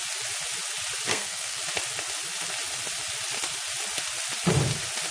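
Two steaks searing in a skillet on high heat, a steady frying sizzle with a few small pops. There is a short, dull low thud about four and a half seconds in.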